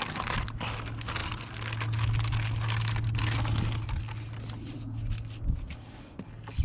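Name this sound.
plastic bag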